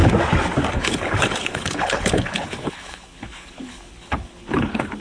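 Knocks and clatter from handling on a fishing boat, over rough rustling noise for the first three seconds. It goes quieter after that, with two louder knocks near the end.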